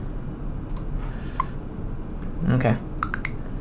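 A few quiet computer mouse clicks, once about a second in and several just after three seconds in, as a program is started from the code editor.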